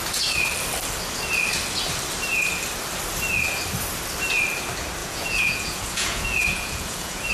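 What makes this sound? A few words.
chirp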